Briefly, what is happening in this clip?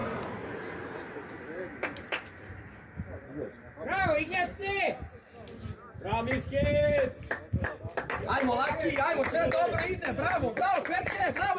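Several voices shouting across an open football pitch: calls between players and from the touchline.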